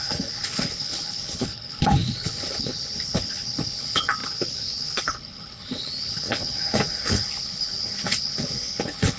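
Insects chirring in one steady high tone that briefly stops about halfway through, over scattered light knocks from things being handled; a loud thump about one and a half seconds in is the loudest sound.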